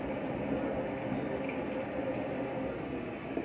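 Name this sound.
water tap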